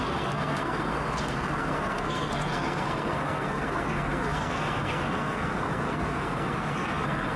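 Irish Rail 071 class locomotive's EMD twelve-cylinder 645 diesel engine running steadily as the train approaches at low speed, a constant low rumble. Short high chirps or squeaks come and go above it now and then.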